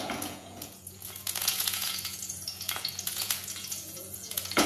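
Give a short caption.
Cooking oil heating in a frying pan, sizzling lightly, with a utensil clinking and scraping against the pan.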